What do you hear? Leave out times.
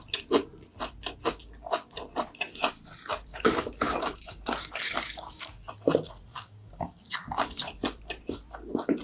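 Close-miked chewing and biting of raw yellowtail sashimi eaten in wraps of dried seaweed and fresh greens.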